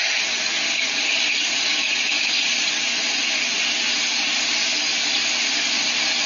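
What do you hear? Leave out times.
Hot air rework station blowing a steady hiss of air at low heat onto a logic-board chip to melt its solder and lift it off.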